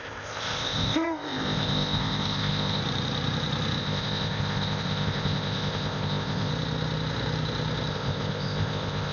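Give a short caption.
ADK diesel multiple unit idling steadily at the platform.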